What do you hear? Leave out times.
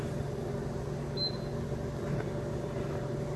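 Royal Vision vending machine's keypad beeping with button presses.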